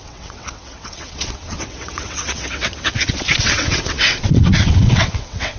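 Dogs panting during rough play, with faint quick rustles. A louder low, muffled rumble comes about four seconds in.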